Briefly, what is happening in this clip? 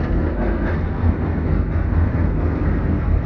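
Freight train running along the track: a steady, loud low rumble.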